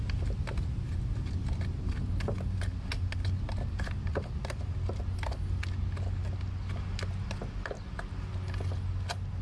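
Yellow plastic toy shovel stirring thick mud in a round container, the scoop clicking and scraping against the container irregularly, over a steady low hum.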